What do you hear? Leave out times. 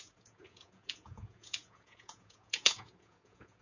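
Automatic wire stripper's cutting jaw snipping through thin insulated copper wire: a few sharp snips.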